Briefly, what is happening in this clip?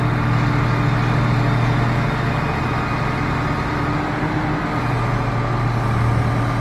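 Liebherr L544 wheel loader's diesel engine working as the loader moves and lifts its bucket.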